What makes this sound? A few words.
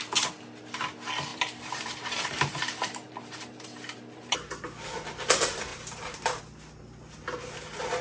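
hand tool scraping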